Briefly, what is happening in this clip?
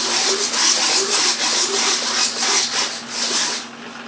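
Flap drive mechanism of a Windrider Boeing 737 RC model running as the wing flaps extend.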